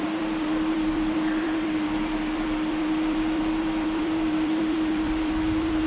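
Electric pedestal fan running: a steady hiss of moving air with a constant hum.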